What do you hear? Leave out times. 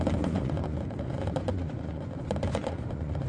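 Detroit Diesel Series 60 diesel engine of a 2002 MCI D4500 coach, heard from inside the cabin as the bus drives.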